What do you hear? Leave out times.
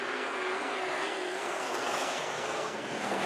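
Dirt-track modified race cars running laps, their engines rising and falling in pitch as they rev through the turns and pass by.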